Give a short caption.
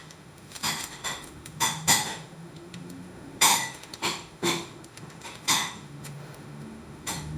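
Kitchenware clinking and knocking at a frying pan on the stove.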